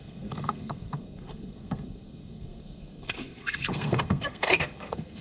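Knocks against a fishing kayak's hull and water splashing around it, thickening into a cluster of splashes and rattles about three seconds in.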